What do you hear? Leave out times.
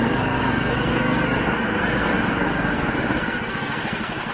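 Snowmobile engine running, heard from on board the moving machine.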